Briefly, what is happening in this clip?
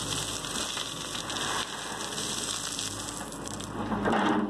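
John Deere 60G compact excavator working.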